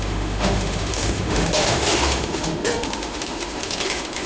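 Double-head weigher pouch packing machine running through a cycle: mechanical clicks and clatter over a steady low hum, with a louder rattling rush about two seconds in as a weigh head dumps its charge for the next pouch.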